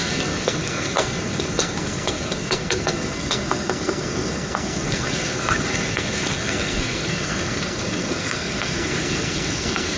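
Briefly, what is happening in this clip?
Vegetables sizzling in an aluminium pan on a portable gas-cylinder burner, with a spoon scraping and clinking against the pan as they are stirred.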